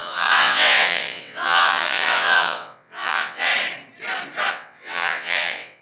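A large crowd shouting a cry together in unison, in a string of short bursts. The first few bursts last about a second each; later ones are shorter and come more quickly.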